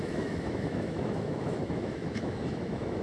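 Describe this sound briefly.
Indian Railways passenger train (the 17644 Circar Express) rolling slowly along a station platform, heard from an open coach door: a steady rumble of wheels on rail with a few faint clicks.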